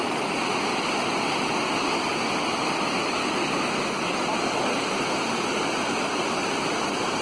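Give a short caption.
Waterfall pouring over rock into a pool.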